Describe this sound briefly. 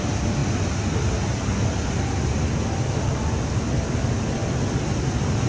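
Waterfall cascading over stepped rock ledges: a loud, steady rush of falling water.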